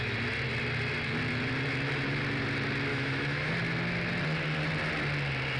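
Quadcopter's electric motors and propellers buzzing loud and close, heard from a camera mounted on the drone itself, with a steady rush of propeller wash. The pitch wavers slightly as the throttle changes during the descent.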